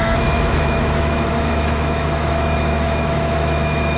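Steady low engine drone with a thin high-pitched whine held over it, from vehicles or ground equipment running on a flight line.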